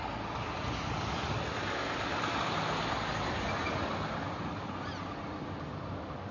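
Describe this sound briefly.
A vehicle passing by on a city street.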